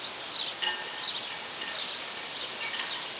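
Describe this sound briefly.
Birds chirping: many short, high calls in quick clusters throughout, over faint outdoor background noise.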